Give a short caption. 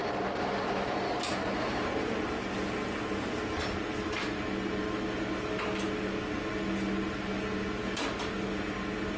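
1943 Sidney engine lathe running with a steady mechanical hum, broken by several sharp clicks as its controls are worked.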